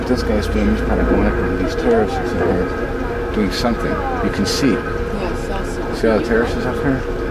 Corniglia, in front of restaurant Cecio - transporting contaprtion
recording of a simple transporting vehicle moving on a single rail. basically a motor that tows two carts. such contraptions are used commonly in this area by vineyard workers and construction workers to transport tools, materials and grapes up and down the hill. you can see it when you switch to street view. around 1:00-2:15 I recorded the resonating cover of the transporter. although the machine was already quite away the metal box was ringing, induced by the throbbing rail. later an excited american guy talking about the device, giving a thorough explanation how this machine works to his wife.
Corniglia, La Spezia, Italy, 4 September 2014